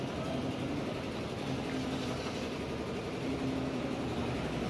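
Steady street noise of a busy market road, mostly vehicle engines running, with a few faint short tones mixed in.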